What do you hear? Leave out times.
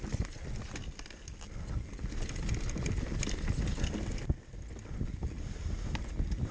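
Downhill mountain bike going fast down a rough trail: tyres rumbling over dirt and rocks and the bike rattling, with many sharp knocks and clacks, over wind on the microphone.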